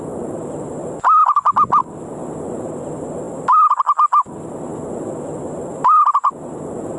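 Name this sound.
dove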